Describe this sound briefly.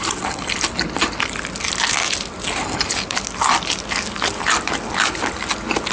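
Biting and chewing a crispy deep-fried chicken drumstick from a Korean market-style whole fried chicken: repeated irregular crunches of the crackly fried skin, with chewing between bites.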